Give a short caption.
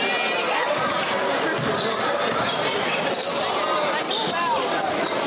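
Live basketball game sound in a gym: a basketball being dribbled on the hardwood floor amid the voices of players and spectators, echoing in the hall.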